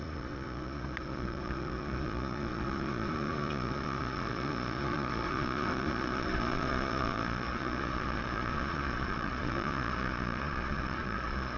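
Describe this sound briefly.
A 150 cc motorcycle's engine running while riding, with wind rush.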